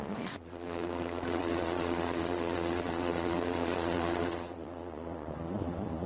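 Dredger machinery running: a steady engine hum under a loud rush of water-like noise. It starts abruptly about half a second in and stops abruptly about four and a half seconds in, leaving quieter, rougher machine noise.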